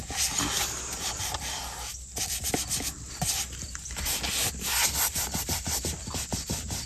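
A paper wipe rubbed by hand over a car's seat and console trim, in irregular scratchy strokes with small clicks and taps.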